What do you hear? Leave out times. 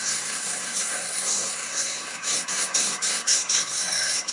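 Gouge cutting a large wood blank spinning on a lathe.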